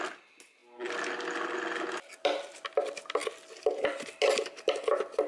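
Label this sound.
blender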